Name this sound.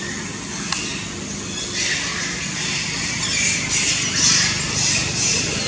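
monkey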